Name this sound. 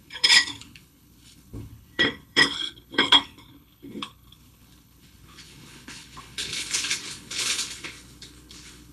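cutlery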